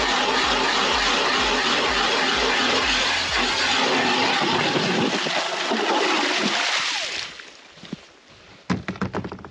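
Power ice auger drilling a hole through the lake ice, a loud churning of ice chips and slush that runs down and stops about seven and a half seconds in. A few sharp knocks follow as the auger is set down on the sled.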